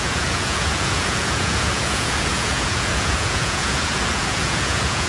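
Steady rushing outdoor ambience, an even noise with no distinct events.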